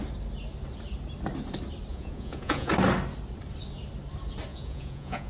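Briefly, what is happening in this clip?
Plastic grass catcher of a Makita ELM3320 electric lawn mower knocking and clunking as it is handled and lifted off the full mower: a few separate knocks.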